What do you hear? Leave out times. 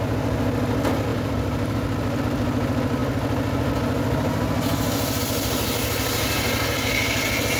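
Engine-driven homemade table circular saw running steadily while a sengon log is pushed lengthwise through the blade, the engine drone under the noise of the blade ripping the wood. The high cutting noise eases off and comes back a couple of times as the log is fed.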